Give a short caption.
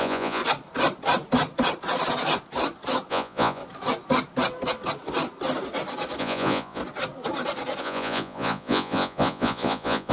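Hand sanding the edge of a wooden folding-saw handle with a flat abrasive block.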